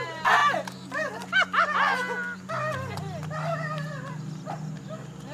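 A person's voice giving short, high-pitched yelping cries one after another, over a steady low hum.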